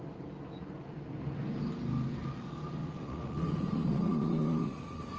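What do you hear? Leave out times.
Road traffic.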